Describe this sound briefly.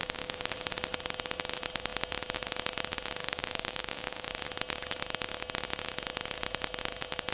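Stock car's V8 engine running at steady, constant high revs, heard from inside the cockpit, where the mic overloads so it comes through as a harsh, hiss-like noise with one steady engine tone.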